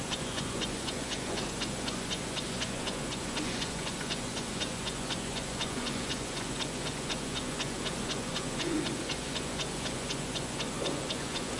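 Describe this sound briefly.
A clock ticking steadily and faintly with evenly spaced ticks over a low hum, in time with a player running out of time on the chess clock.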